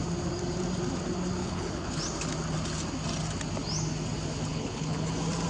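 Dry leaf litter rustling and crackling as monkeys move and handle leaves on the forest floor, over a steady low hum. A few short rising high chirps come through, and there is a brief, sharper, louder sound near the end.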